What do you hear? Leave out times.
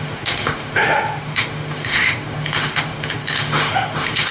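Ground rice paste being scraped out of a mixer-grinder jar into a bowl: a series of irregular clicks, taps and short scrapes of a utensil against the jar and bowl.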